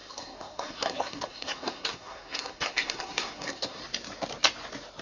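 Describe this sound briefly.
Close-miked eating.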